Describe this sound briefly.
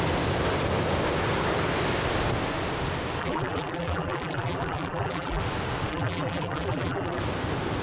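Ocean surf breaking and washing up a sandy beach.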